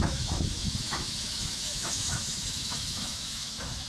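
Steady hiss of escaping steam from LMS 'Jinty' Fowler Class 3F 0-6-0 tank engine 47406, as the locomotive moves off.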